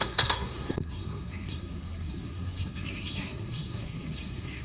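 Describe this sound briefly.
A small bird chirping over and over in a garden.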